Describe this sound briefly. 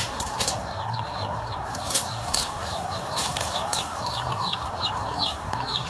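Chickens clucking while chicks cheep without pause in rapid high peeps, with a few sharp knocks.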